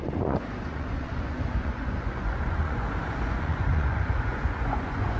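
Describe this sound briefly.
Steady low outdoor background rumble.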